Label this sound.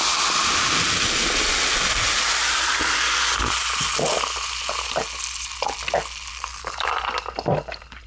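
cola, eating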